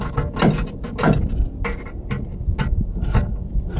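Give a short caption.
Scattered metallic clicks and knocks, with rubbing and scraping between them, from a breaker bar, swivel extension and 21 mm socket working the rear caliper bracket bolts loose.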